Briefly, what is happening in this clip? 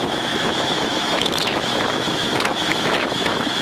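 Wind buffeting the microphone and waves rushing and breaking along a ship's hull in rough seas, with a steady low engine rumble beneath.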